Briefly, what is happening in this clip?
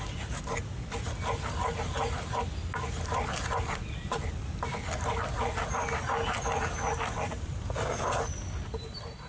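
Wooden spoon stirring and scraping egg-and-flour batter in a cast-iron skillet: a quick, uneven run of wet scrapes and clicks.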